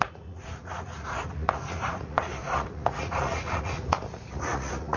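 Chalk writing on a blackboard: short scratchy strokes with sharp taps each time the chalk meets the board.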